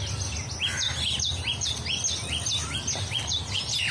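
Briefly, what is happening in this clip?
Small birds chirping and twittering.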